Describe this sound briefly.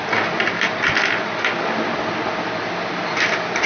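Small plastic flower-shaped building blocks clicking and clattering as they are handled and snapped together, in several short runs of clicks, over a steady background hum.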